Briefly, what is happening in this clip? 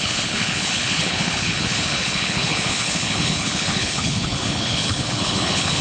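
A 7¼-inch gauge live-steam model of an LMS Black Five locomotive running past with a passenger train: a steady hiss of steam over a low, fast rumble of the running train.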